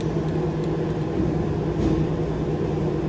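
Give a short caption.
A machine running with a steady, pitched hum.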